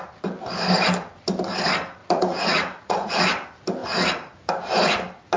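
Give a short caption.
Veritas flat-bottom spokeshave shaving a wooden bench leg on a very light cut, a dry scraping swish with each pass.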